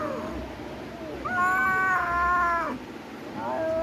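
Kitten meowing in long, drawn-out meows: one trailing off near the start, a second of about a second and a half in the middle, and a third beginning near the end.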